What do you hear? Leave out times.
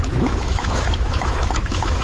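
Two dogs lapping water from a bowl: a quick, irregular run of small wet laps and splashes, over a low wind rumble on the microphone.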